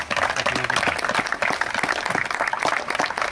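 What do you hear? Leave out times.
Applause from a small crowd, many quick overlapping hand claps close to the microphone, starting abruptly.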